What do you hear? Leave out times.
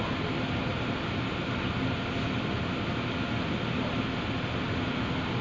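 Harbour ferry under way, its engine giving a steady low hum together with the even rush of the boat moving through the water, heard from inside the passenger cabin.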